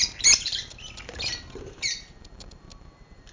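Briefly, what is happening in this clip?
Lovebirds calling: short, sharp, high-pitched chirps, some single and some in quick runs of two or three.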